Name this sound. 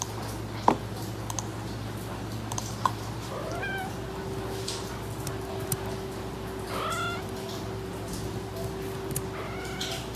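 cat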